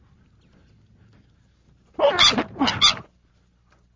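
Black swan giving loud calls in quick succession, starting a little after two seconds in and lasting about a second.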